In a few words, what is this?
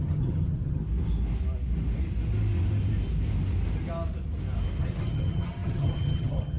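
tram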